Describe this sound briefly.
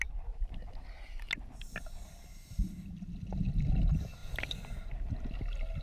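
Water sloshing and gurgling against a GoPro's waterproof housing at the surface and as it goes under, with scattered sharp clicks.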